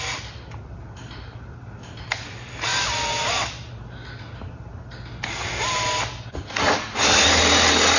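Power drill with a Forstner bit cutting recesses into a wooden pinball playfield, run in several short bursts. The last burst, near the end, is the longest and loudest.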